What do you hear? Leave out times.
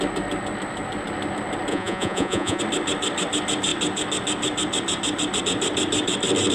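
Warco 280V metal lathe running while a tool takes a turning cut on a cast wheel rim.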